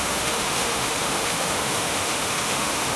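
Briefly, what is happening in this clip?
Steady hiss of rain-like falling water, even throughout.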